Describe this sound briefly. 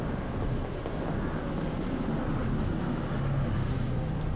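Street traffic on a wet road.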